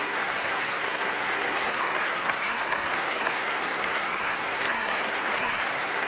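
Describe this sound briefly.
Audience applauding steadily: sustained, even hand-clapping from a large concert audience.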